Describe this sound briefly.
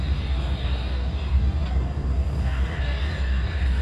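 Intermodal freight train of double-stack container well cars rolling past with a steady low rumble.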